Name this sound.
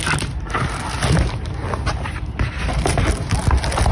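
plastic wrap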